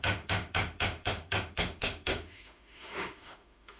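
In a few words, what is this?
hammer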